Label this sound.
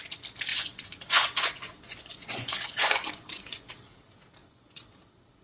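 trading cards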